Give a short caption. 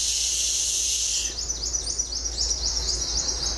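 Small songbirds, sunbirds among them, calling in a run of quick high chirps.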